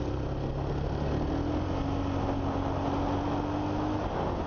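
Motorstar Cafe 400 motorcycle engine pulling under throttle on the move, over steady wind rush. Its pitch rises slowly for a couple of seconds, then drops about three and a half seconds in. The rider suspects a slipping clutch.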